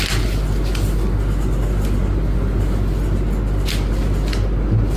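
Cotton saree cloth rustling and brushing against a wooden table as it is smoothed flat and a folded blouse piece is set on it, with a burst of rustling at the start and a few brief soft handling sounds later. A steady low hum lies underneath.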